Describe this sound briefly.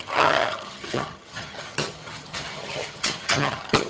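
Paintball markers firing: repeated sharp pops, singly and in quick runs, mixed with players shouting.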